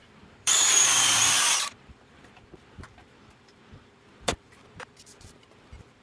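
Corded circular saw running for just over a second, starting and stopping abruptly with a high motor whine. A few seconds later comes a single sharp knock.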